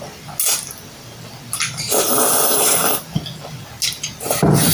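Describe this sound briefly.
Close-miked eating sounds of kimchi ramen.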